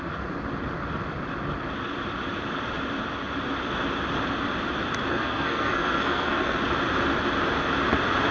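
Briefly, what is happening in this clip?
Riding on a 1994 BMW F650: wind rushing over the microphone.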